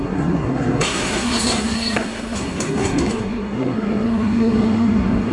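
MAZ 103 city bus with a manual gearbox, heard from inside the passenger cabin: the diesel engine runs with a steady drone, its note rising slightly as the bus pulls away. About a second in there is a hissing rush with a few clicks that lasts a couple of seconds.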